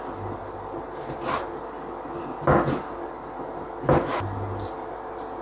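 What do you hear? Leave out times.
Large kitchen knife cutting cooked octopus on a wooden cutting board: about half a dozen irregular knocks of the blade striking the board.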